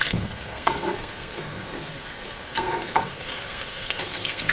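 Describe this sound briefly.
Onion patties frying in hot oil in a pan: a steady sizzle full of fine crackling and spitting. A few soft knocks sound as the patties are turned with a spatula and fork.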